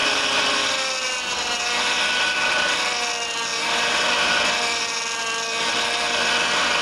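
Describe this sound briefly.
2004 Honda Pilot's power steering pump whining and groaning just after the engine is started, a whine of several tones that waver up and down in pitch. The owner puts the noise down to air drawn in past old, dried-out O-rings on the pressure and return lines, and to a clogged reservoir screen starving the pump of fluid.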